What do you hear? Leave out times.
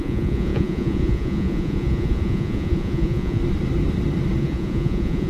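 Cabin noise inside a Boeing 737-800 taxiing on the ground: its CFM56-7B jet engines idling in a steady low rumble, with a constant whine above it.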